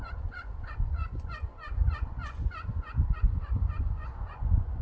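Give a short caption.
Wild turkey calling.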